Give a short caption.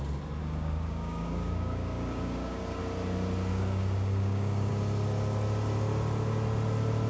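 Small boat's engine accelerating.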